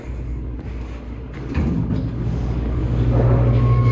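Low steady hum of a KONE elevator cab, growing louder from about three seconds in as someone steps into the cab, with footsteps and handling noise and one short tone just before the end.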